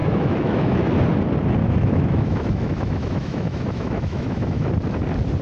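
Strong wind buffeting the microphone: a loud, steady rushing noise, deepest and heaviest in the low end.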